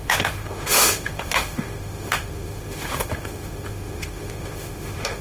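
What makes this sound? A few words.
handling noise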